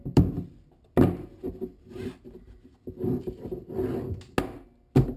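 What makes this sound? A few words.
mallet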